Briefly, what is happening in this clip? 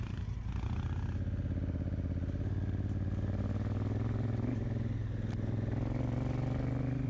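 Honda Africa Twin Adventure Sports parallel-twin engine running under way on a gravel track, with tyres crunching over the stones. The engine note climbs as the bike pulls harder.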